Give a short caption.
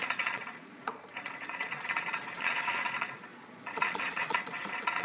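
Chef's knife rapidly chopping leafy green herbs on a plastic cutting board.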